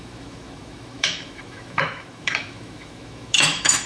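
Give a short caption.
Table knife slicing banana bread on a ceramic plate: the blade taps and clinks against the plate several times.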